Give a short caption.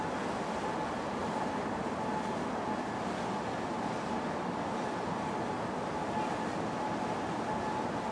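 Steady running noise aboard a moving sightseeing ship: the engine's hum and water rushing past the hull, with a faint steady whine over it.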